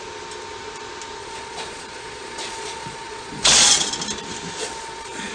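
A single sharp metal clank about three and a half seconds in, ringing briefly, from metal knocking against the steel workpiece on the bench, with a few faint ticks around it. A steady faint hum runs underneath.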